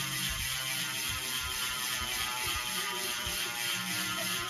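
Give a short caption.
Scribe Duty-D rear wheel's freehub buzzing as the wheel freewheels, a rapid run of ratchet clicks. The click rate and pitch fall slowly as the wheel spins down.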